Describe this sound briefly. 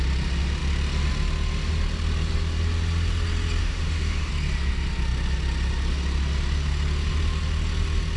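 Go-kart engine running continuously from the driver's seat, a steady low drone whose pitch rises and falls gently with the throttle through the corners.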